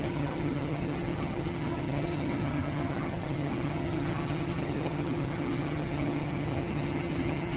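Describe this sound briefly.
Steady low rumble with a droning hum, like a moving vehicle heard from inside.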